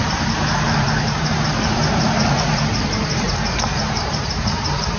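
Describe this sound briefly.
Steady, high-pitched insect chorus with a fast, even pulsing trill, running without a break.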